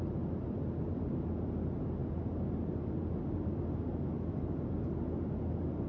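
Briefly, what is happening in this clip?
Steady low jet engine and airflow noise inside the passenger cabin of a Boeing 737-700, its CFM56-7B engines holding an even power setting with no rise or fall.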